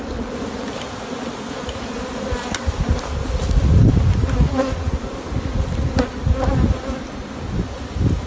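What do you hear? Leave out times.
Honeybees buzzing around an open hive in a steady hum, with low rumbles on the microphone now and then.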